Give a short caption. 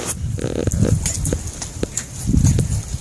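Puppies chewing raw whole chicken on the bone.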